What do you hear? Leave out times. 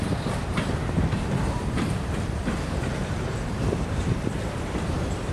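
Freight train of covered hoppers and tank cars rolling past at steady speed.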